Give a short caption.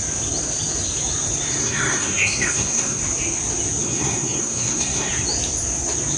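Natural ambience: a steady high insect drone, like crickets, with scattered short bird chirps. A few brief dull knocks stand out.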